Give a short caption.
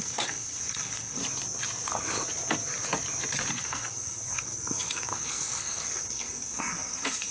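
Steady high-pitched insect buzzing, with frequent sharp clicks and taps of spoons and forks on plates as people eat.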